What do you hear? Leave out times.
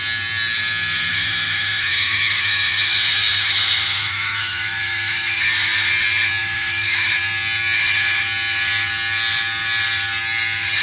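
Philips OneBlade electric trimmer buzzing steadily as it dry-shaves stubble along the neck, with no shaving gel.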